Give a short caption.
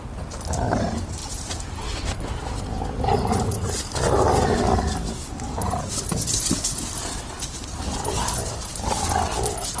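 Two dogs, an English Mastiff puppy and a pit bull, play-growling in uneven bouts while they tug a toy between their jaws.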